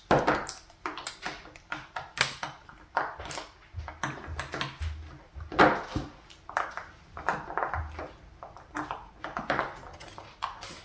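Bubbles of a silicone push-pop fidget toy being pressed in one after another, giving a string of soft, irregular pops and clicks, a few a second.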